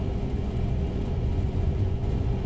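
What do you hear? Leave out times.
Inside a TER passenger train running along the line: a steady rumble of the wheels on the rails with a steady hum over it, and a few short faint clicks.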